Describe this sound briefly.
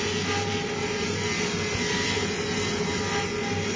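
Handheld pulsed laser cleaner working over a steel wire-mesh grill, a steady buzzing hiss as the beam burns off grease and rust, with a steady machine hum under it.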